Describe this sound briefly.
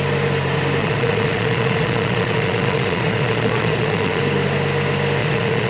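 Steady drone of site machinery running continuously, with several unchanging low tones and no change in speed.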